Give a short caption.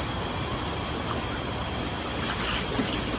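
A steady high-pitched tone runs throughout, with faint soft water sounds at scattered moments.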